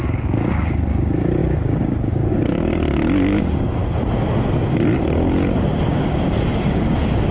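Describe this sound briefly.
Racing engines running hard, their pitch climbing and falling again and again with throttle and gear changes.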